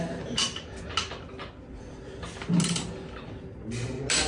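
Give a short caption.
Click-type torque wrench clicking sharply as each bolt reaches its 140 Nm setting, with ratchet clicks in between, in irregular pairs and small clusters. The clicks signal the first torque stage on the crankshaft bearing bolts of a 4.4 V8 diesel block, before the final 90-degree turn.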